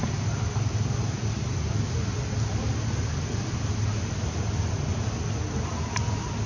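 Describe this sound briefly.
Steady high-pitched insect drone, one unbroken tone, over a low steady background hum.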